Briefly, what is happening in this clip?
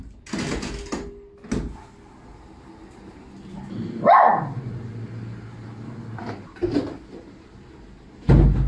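Clatter of crockery, cutlery and appliance doors as a dishwasher is unloaded.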